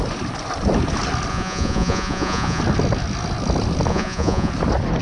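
Wind buffeting the microphone of a camera on a mountain bike being ridden along a trail, with a steady low rumble and frequent small knocks and rattles from the bike over the rough ground.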